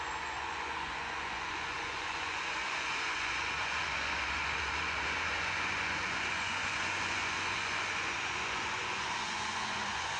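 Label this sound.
jet engine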